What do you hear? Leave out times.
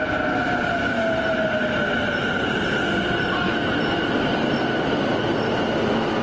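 Sotetsu electric commuter trains: a departing train's motors whine, rising in pitch as it pulls away.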